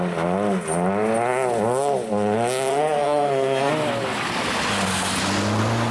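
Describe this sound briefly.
Peugeot 206 RC rally car's four-cylinder engine revving hard.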